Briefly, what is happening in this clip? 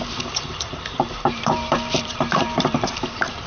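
A knife slicing through a raw onion onto a wooden chopping board, each cut ending in a sharp tap on the wood at irregular intervals. Later come softer handling sounds as the onion slices are pushed apart into rings over a metal tray.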